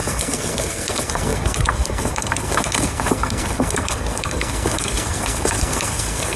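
Light rain patter: irregular small ticks of drops, several a second, over a low rumble of wind on the microphone.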